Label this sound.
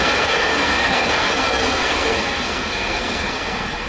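train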